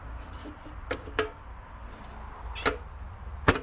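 Four sharp clacks, the last near the end the loudest, as the small latch handle on a Ryobi benchtop drill press is pushed shut and will not close, because the latch is bent.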